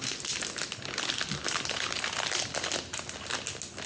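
Thin plastic donut wrapper crinkling and crackling in irregular bursts as it is handled and pulled open by hand.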